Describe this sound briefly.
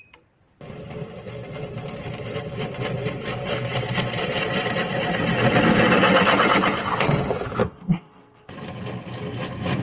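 A handful of faint scratches and ticks as the metal plate is marked out.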